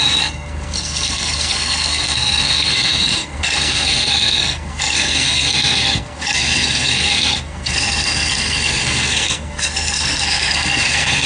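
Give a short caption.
Turning tool cutting a log spinning on a wood lathe.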